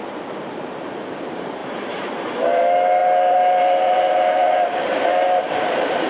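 SNCF 141.R.1244 Mikado steam locomotive coming closer, its running noise growing louder, then sounding its steam whistle in a chord of close notes: one long blast of about two seconds, a brief break, then a short second blast.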